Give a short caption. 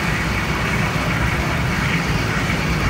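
Steady background noise: a low rumble under a faint hiss, with no distinct knocks or clicks.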